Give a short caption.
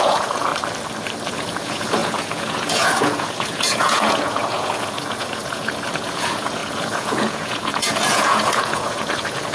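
Chicken and potato curry simmering and sizzling in a pan, a steady bubbling hiss.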